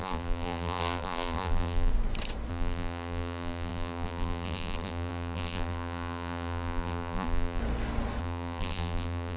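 Steady low hum with several brief scraping clicks a few seconds apart.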